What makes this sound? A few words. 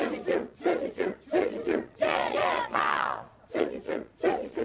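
chanting crowd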